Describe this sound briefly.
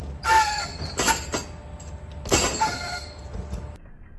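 BMX bike on a skatepark ramp, played back slowed down.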